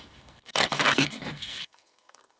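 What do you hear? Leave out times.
Cordless drill running in three short bursts as it bores holes into a wooden board, its motor whining.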